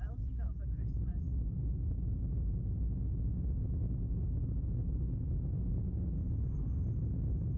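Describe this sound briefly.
Interior noise of a car being driven through town: a steady low rumble of engine and tyres on the road.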